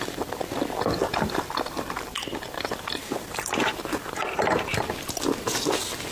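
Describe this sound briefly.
Close-miked ASMR eating sounds of chewing raw shrimp.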